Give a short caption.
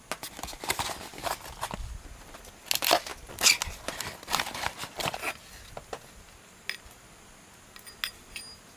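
Scattered small clicks and taps of objects being handled.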